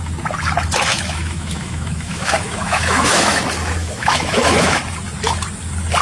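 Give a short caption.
Shallow muddy water splashing and sloshing in irregular bursts as a person wades through it and pushes a woven basket fish trap down into the water.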